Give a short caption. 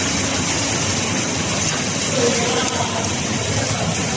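Horizontal flow-wrap packaging machine running steadily, wrapping spoons in plastic film: a constant mechanical hum with a thin high steady tone and hiss.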